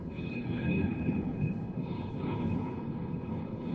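Amplified Disarm violin, an instrument built from decommissioned firearm parts, played as a dense rumbling drone with a few steady high tones ringing above it.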